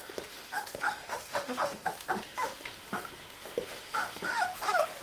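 Young puppies squeaking and whimpering in short, high, falling squeaks, mostly in the second half, among wet lapping and smacking at a dish of puppy milk.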